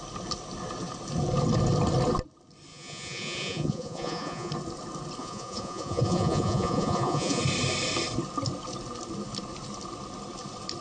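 Scuba diver breathing through a regulator underwater: rumbling bursts of exhaled bubbles alternate with the hiss of inhaling through the regulator, each twice. The sound cuts out briefly about two seconds in.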